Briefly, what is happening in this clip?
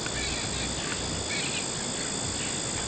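Bush ambience: steady, high-pitched insect trilling.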